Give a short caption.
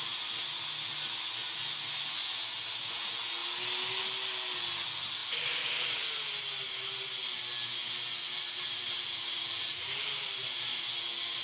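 Angle grinder with a flap disc grinding welded steel brackets: a loud, steady grinding whine whose motor pitch wavers.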